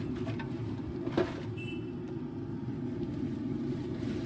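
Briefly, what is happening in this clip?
Busy street traffic.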